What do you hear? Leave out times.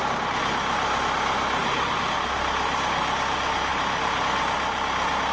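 Massey Ferguson 1760M compact tractor's diesel engine running steadily.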